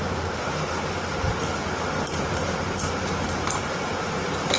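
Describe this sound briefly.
Steady whirring hum of a room fan.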